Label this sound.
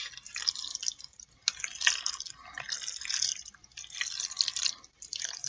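noodles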